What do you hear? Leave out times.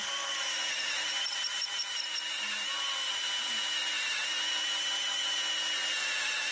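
Worx WX176L switch driver, a 20-volt cordless drill with a brushed motor, running steadily as a twist bit bores into a wooden board.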